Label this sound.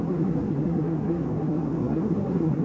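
jet airliner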